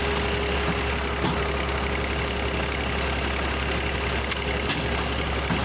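Old tractor engine running steadily, turning a brick-making machine through a shaft fitted to its raised drive wheel. A few light clicks from the machine sound over the steady hum.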